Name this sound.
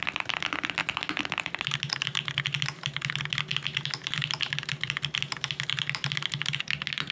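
mechanical keyboard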